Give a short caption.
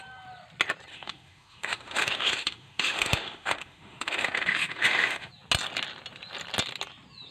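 Chickens calling.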